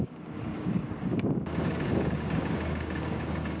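A sailboat's rebuilt inboard diesel engine running steadily under way, a low even hum, with wind buffeting the microphone.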